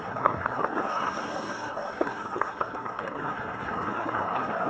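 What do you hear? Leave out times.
Underwater reef sound heard through a camera housing: a steady dense crackle.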